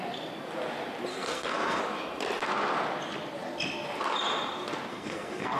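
Squash rally on a glass court: about four sharp cracks of the ball off rackets and walls, a second or two apart, each with a short hall echo. Court shoes squeak on the wooden floor between the shots.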